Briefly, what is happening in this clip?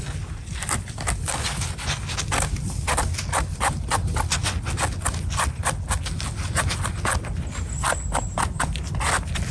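A small knife scraping and trimming soil off the stem base of a freshly picked bolete mushroom: a run of quick, irregular scraping clicks over a steady low rumble.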